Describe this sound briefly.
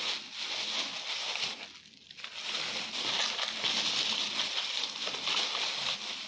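Thin plastic bag crinkling and rustling as it is handled and pulled open by hand.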